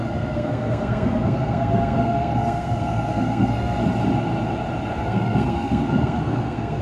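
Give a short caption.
Kintetsu 50000 series Shimakaze limited express pulling out of an underground station. Its electric traction motors give a whine that rises in pitch as it gathers speed, over the steady rumble of the cars rolling past.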